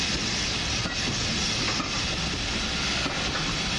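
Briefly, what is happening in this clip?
Railway passenger coaches rolling past close by.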